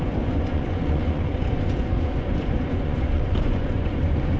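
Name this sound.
bicycle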